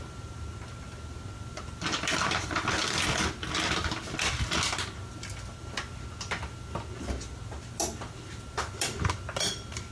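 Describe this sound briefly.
Plastic bag of shredded cheese crinkling and rustling in two bursts.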